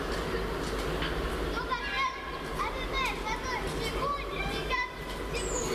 Шумы улицы. Голос взрослых и детей. Пение птиц и шаги по асфальту
9 March 2019, ~12:00